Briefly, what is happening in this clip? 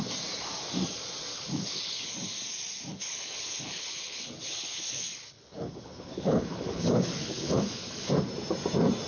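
New Zealand Railways A class steam locomotive A 428 moving off with steam blowing from around its cylinders: a steady loud hiss, with exhaust chuffs that gradually quicken.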